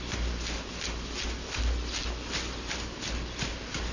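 Quick, even footfalls of a woman running on grass with an above-knee prosthetic leg: short light taps about three to four a second over a low steady hum.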